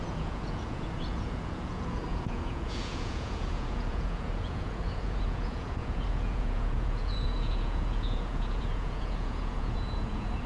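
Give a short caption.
Steady outdoor city background noise, a low rumble of distant traffic.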